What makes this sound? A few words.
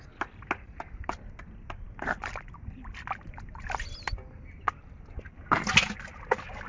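water splashing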